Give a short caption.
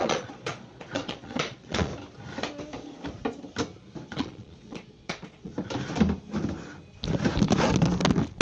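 Irregular knocks, clatters and thumps in a small room.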